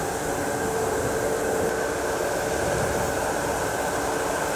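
Steady, distant mechanical drone of open-pit lignite mining machinery, with a constant hum and a fainter high whine over a low rumble.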